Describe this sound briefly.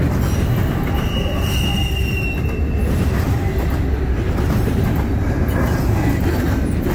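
Double-stack intermodal train of container well cars rolling past.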